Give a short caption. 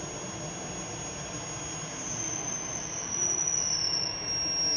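The small turbine engine of a 1:5-scale BVM L-39 Albatross model jet runs with a rushing roar.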